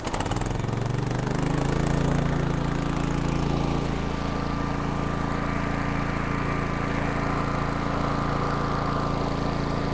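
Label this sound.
small engine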